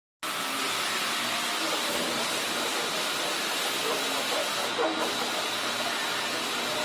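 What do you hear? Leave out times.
1995 Thermwood C67 CNC router running under power: a steady, loud hiss with a thin high whine over it.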